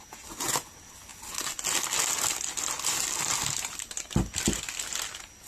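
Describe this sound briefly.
A clear plastic bag crinkling and rustling as the figure inside it is handled.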